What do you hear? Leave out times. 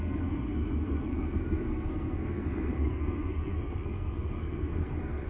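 Space 'sound' presented as that of Uranus's moon Miranda, a sonification of spacecraft data.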